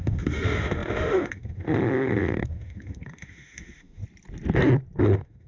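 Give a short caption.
A scuba diver breathing through a regulator: soft hissing inhalations alternate with loud, rough bubbling exhalations, several breath cycles in all.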